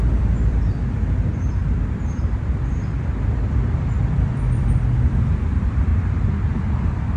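Steady low rumble of distant road traffic, with a few faint, short, high bird chirps in the first half.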